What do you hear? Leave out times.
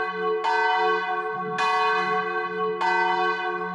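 The largest bell of a four-bell tower, tuned to G-flat, swinging a distesa.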